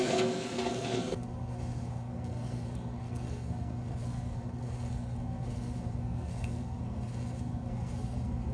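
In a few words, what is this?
metal shutter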